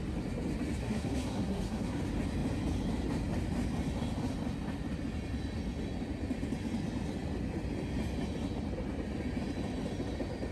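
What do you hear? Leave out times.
Freight cars of a long mixed freight train (boxcars, covered hoppers and tank cars) rolling past close by: a steady, loud rumble with a continuous clatter of steel wheels on the rails.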